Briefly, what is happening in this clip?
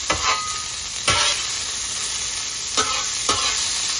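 Diced vegetables sizzling in oil on the steel plate of a Pit Boss portable flat-top griddle.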